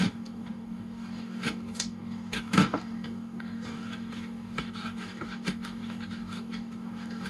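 The square front push edge of a small 7Cr17-steel folding knife scraping along the edge of a balsa wood board, shaving off thin curls in a series of short, irregular strokes; the loudest is about two and a half seconds in. A steady low hum runs underneath.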